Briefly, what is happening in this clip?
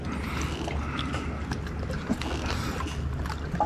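Outdoor ambience: a low steady rumble with scattered light clicks and knocks.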